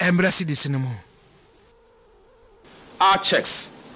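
Speech: a voice in two short bursts, the first falling in pitch, with a pause of about two seconds between them.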